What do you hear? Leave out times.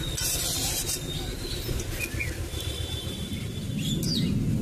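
Metal spatula scraping and clinking against a steel wok and bowl as chicken curry is scooped out.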